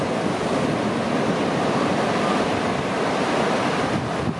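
Sea surf: a wave rushes and washes in a dense, steady hiss, easing slightly near the end.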